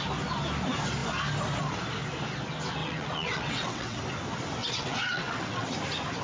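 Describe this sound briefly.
Chickens clucking now and then, with short bird chirps over a steady outdoor background.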